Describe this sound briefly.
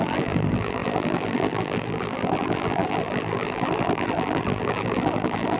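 Indian Railways ICF passenger coaches passing close by at speed: a steady loud rumble and rattle of wheels with rapid clickety-clack over the rail joints.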